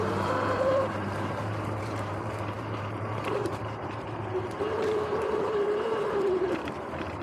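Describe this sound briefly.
Sur-Ron electric dirt bike's motor whining.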